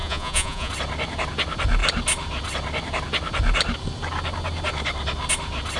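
A border collie panting in quick short breaths, over a low steady rumble.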